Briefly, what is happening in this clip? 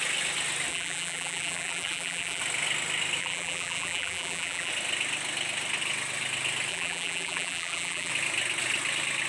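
Kubota B1502-M compact tractor's diesel engine running steadily.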